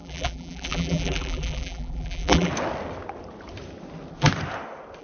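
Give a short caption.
Four shotgun shots at ducks flying over.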